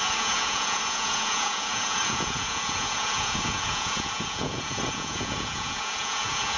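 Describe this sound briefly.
Steady hiss of escaping steam from a standing Southern Railway Q class 0-6-0 steam locomotive.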